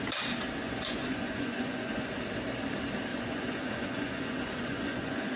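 A ladle knocks against a plate three times in the first second or so as it is set down, then a steady low hum.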